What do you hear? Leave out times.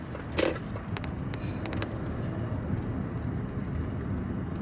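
A road vehicle driving along, heard from inside the cabin as a steady low engine and road noise.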